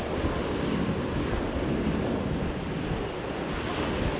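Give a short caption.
Ocean surf washing onto the beach, with wind buffeting the microphone in uneven low gusts.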